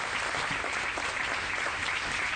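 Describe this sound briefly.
Audience and panel applauding, many hands clapping; it starts suddenly and holds steady.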